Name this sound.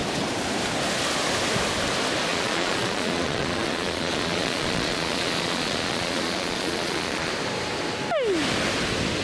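wind and surf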